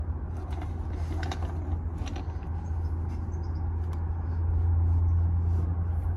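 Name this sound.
plastic hose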